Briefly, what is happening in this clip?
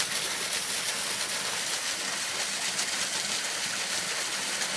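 Small, partly frozen waterfall: water trickling and splashing down under its ice as a steady hiss.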